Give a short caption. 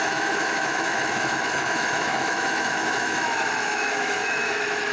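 Electric Eel Wheel 4 electric spinning wheel running.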